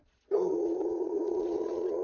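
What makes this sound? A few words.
human voice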